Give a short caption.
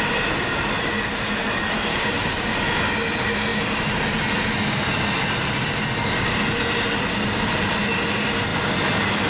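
Double-stack intermodal container train rolling past at close range: a steady rumble and clatter of well-car wheels on the rails, with a thin steady wheel squeal over it.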